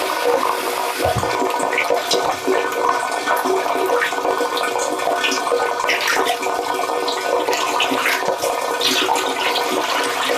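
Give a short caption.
Kitchen tap running steadily into a stainless steel sink, splashing over hands as they rinse green onion stalks. Scattered small splashes and knocks come from the handling.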